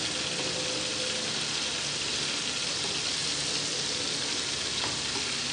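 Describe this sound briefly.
Battered chicken strips deep-frying in hot oil in a turkey-fryer pot, a steady bubbling sizzle.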